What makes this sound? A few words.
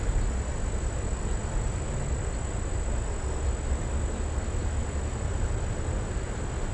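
rushing water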